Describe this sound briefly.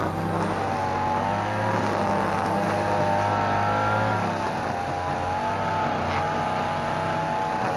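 A NAC BC520V two-stroke petrol brushcutter running at cutting speed. Its engine pitch wavers up and down as it swings through tall grass, and its nylon line crackles through the stalks.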